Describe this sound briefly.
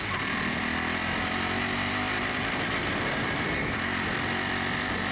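1962 MZ 250 single-cylinder two-stroke engine on a sidecar outfit.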